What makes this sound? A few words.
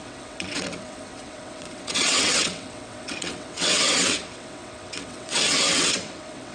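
chainsaw file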